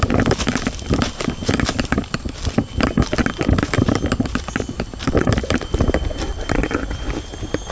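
Hikers' footsteps on a trail: an irregular run of knocks, scuffs and clicks with no steady rhythm.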